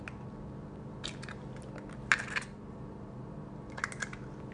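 Eggshells being broken open by hand: faint, scattered small cracks and clicks in a few short clusters.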